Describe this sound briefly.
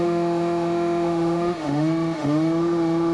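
Stihl two-stroke chainsaw running near full throttle as it cuts through a large wooden slab, with brief dips in engine pitch as the chain bites.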